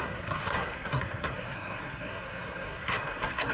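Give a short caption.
JCB 3DX backhoe loader's diesel engine running steadily while its backhoe bucket digs among rocks, with irregular knocks and clatter of stone and steel.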